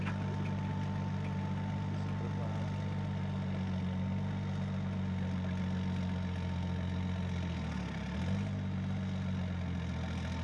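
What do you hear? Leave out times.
Truck-trial MAN 6x6 prototype's engine running at low, shifting revs as the truck crawls over a steep dirt mound.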